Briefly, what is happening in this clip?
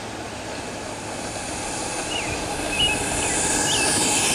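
A 1902-style loco cycle steam motorcycle, with a 16-inch boiler and a slotted stainless burner, running on its first run.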